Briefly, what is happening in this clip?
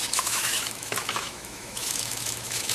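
Clear plastic wrapping crinkling and rustling as it is handled, in a run of small crackles.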